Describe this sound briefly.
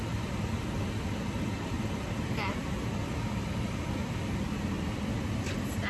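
Steady low rumble of a vehicle heard from inside a car's cabin.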